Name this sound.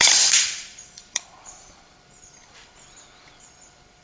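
air rifle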